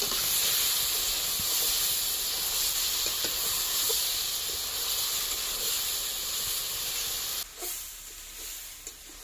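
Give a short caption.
Chicken and tomato curry sizzling and hissing in an iron kadai over a wood fire as it is stirred with a metal spatula.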